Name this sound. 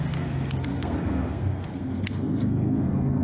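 vehicle engine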